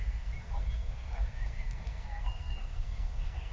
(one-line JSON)
{"title": "Berlin, Buch, Mittelbruch / Torfstich - wetland, nature reserve", "date": "2020-06-18 21:00:00", "description": "21:00 Berlin, Buch, Mittelbruch / Torfstich 1", "latitude": "52.65", "longitude": "13.50", "altitude": "55", "timezone": "Europe/Berlin"}